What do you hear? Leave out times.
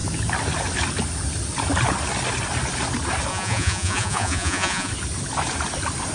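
Shallow pond water sloshing and lapping, with small scattered splashes, as people wade and scoop water with their hands.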